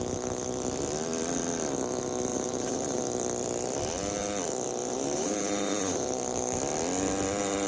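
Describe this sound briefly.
Pneumatic carving hammer driving a chisel into marble: a continuous buzz whose pitch keeps rising and falling, over a steady high hiss.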